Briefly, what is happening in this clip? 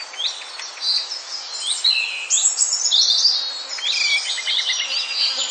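Birds chirping and singing: a busy, unbroken run of short chirps and rapid trills, over a faint steady hiss.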